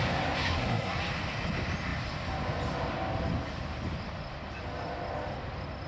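Tail end of a freight train rolling past, with the steel wheels of a gondola and a caboose rumbling on the rails. The noise eases off a little past halfway as the caboose moves away.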